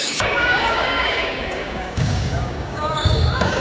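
Indistinct voices of people talking and calling out, with a ball bouncing on a hard floor several times in the second half.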